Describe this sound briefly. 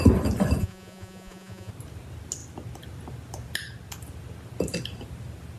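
Wire whisk beating powdered sugar icing in a bowl.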